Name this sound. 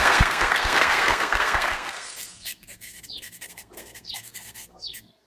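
applause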